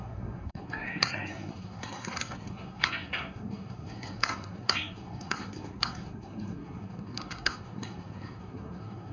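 Irregular light clicks and taps, about a dozen, spaced unevenly, from a kitten playing with a remote-control toy mouse on a tiled floor, over a steady low hum.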